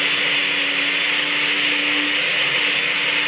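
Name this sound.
stick blender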